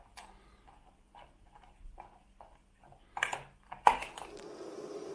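A spoon stirring dry curry mix, coconut milk powder and water in a stainless steel pot: light scrapes and taps, with two louder clinks of spoon against pot about three and a half and four seconds in. Near the end a steady hiss takes over, the gas canister camping stove burning under the pot.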